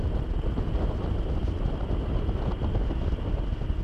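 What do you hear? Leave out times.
Wind rushing and buffeting over the microphone of a camera on a road bike descending at about 80 km/h, a loud steady rush with a thin high whine running through it.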